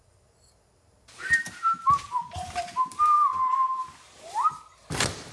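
A person whistling a short tune of held notes and small pitch steps, starting after about a second and a half of quiet and ending on a rising glide. Soft footsteps run underneath, and a short loud noise comes near the end.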